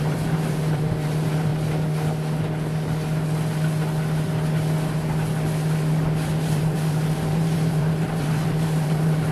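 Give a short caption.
A small motorboat's engine running steadily under way, with wind buffeting the microphone and water rushing past the hull.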